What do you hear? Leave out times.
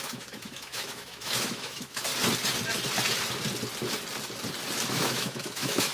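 Thick clear plastic wrapping rustling and crinkling in irregular surges as it is handled and pulled away from a spring-bed mattress.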